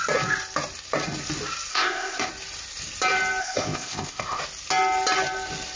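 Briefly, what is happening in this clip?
Garlic and sliced onions frying in oil in a metal pot, stirred with a metal spoon.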